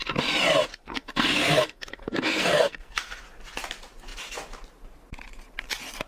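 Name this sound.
cordless drill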